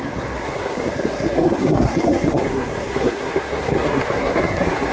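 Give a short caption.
Mountain bike rolling fast on asphalt: a steady rush of tyre noise and wind on the microphone.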